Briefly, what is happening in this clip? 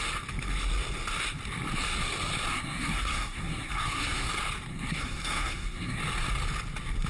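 Skis hissing and scraping over groomed snow on a downhill run, with wind rushing over the microphone.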